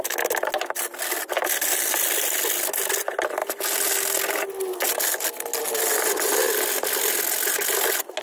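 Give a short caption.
Driftwood branch being hand-sanded with sandpaper: continuous back-and-forth rubbing strokes, broken by several brief pauses.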